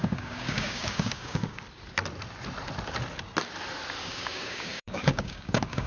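Inline skate wheels rolling on concrete with repeated sharp clacks and knocks as the skates hit the ground and ramp edges. The sound drops out for an instant about four and a half seconds in.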